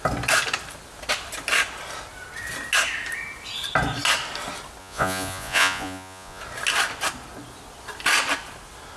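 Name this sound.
shrinker stretcher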